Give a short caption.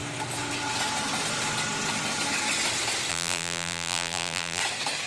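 Diesel locomotive's engine running with a steady low hum as it comes by.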